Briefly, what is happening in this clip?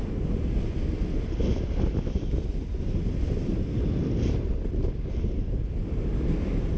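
Airflow buffeting a paraglider pilot's helmet-mounted camera microphone in flight: a loud, steady low rumble of rushing wind.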